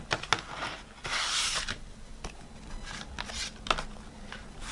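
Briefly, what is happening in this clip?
Hands handling a cardboard CD digipak and its paper booklet.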